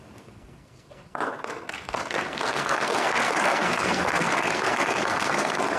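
Audience applauding: the clapping starts suddenly a little under one and a half seconds in, swells within about a second to full, steady applause and holds there.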